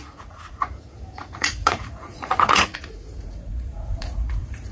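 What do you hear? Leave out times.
Plastic toy food clicking and tapping against a plastic cutting board under a plastic toy knife.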